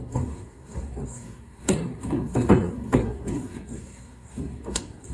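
Gloved hand squishing and stirring a wet mash of oily canned tuna and salt in a stainless steel bowl, in uneven squelching strokes, with a few sharp knocks of the metal bowl.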